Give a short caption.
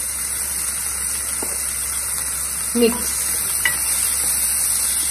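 Diced capsicum, ginger and green chillies frying in butter and olive oil in a stainless steel pot, a steady sizzle, with a few light taps and scrapes of a plastic spoon stirring the pot.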